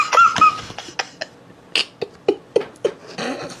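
A man laughing hard: a few high, squeaky laugh sounds at the start, then quieter breathy gasps and short clicks as the laughter trails off.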